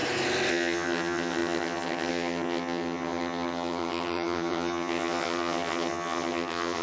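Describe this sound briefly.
A pack of Sportsman-division stock cars racing on a short oval, several V8 engine notes overlapping. They grow loud and fade again several times as the cars come past and head down the track.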